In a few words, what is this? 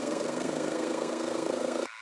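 engine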